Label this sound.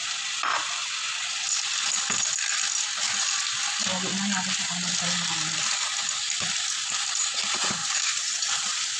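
frying pan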